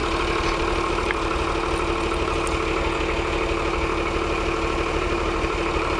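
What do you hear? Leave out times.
Large farm machine's engine running at a steady speed.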